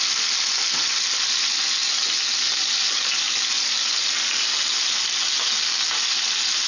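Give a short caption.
Thick pork steak frying in hot olive oil in a cast-iron pan: a steady, dense sizzle with a few faint crackles.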